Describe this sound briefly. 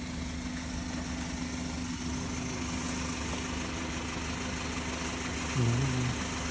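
A steady mechanical hum with one constant low tone, like an idling engine, under short bits of speech.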